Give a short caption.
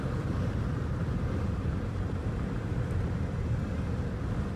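Steady low rumble of a moving motor vehicle, with a faint steady hum above it.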